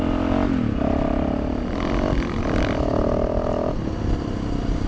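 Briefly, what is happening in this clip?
Yamaha dirt bike's engine running under way on a dirt trail, its pitch rising and falling as the rider works the throttle and shifts.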